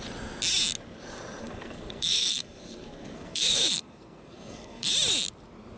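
Fly line being stripped in by hand in four short pulls, each a brief zipping rasp about a second and a half apart, as the popper is worked across the water in easy pops.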